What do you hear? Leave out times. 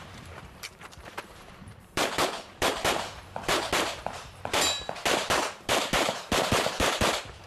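Pistol gunfire at close range during a practical-shooting stage run.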